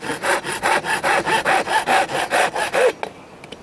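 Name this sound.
hand saw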